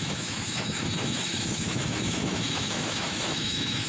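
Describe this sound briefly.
Spokane, Portland & Seattle 700, a 4-8-4 steam locomotive, running along the line, heard from the cab with the microphone out in the wind: a loud, steady rush of steam, wind and running gear.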